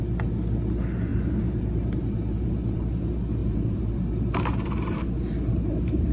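A presidential dollar coin dropped into a compartment of a plastic coin organizer, clinking briefly against the coins already there about four and a half seconds in, after a single light click near the start. A steady low hum runs underneath.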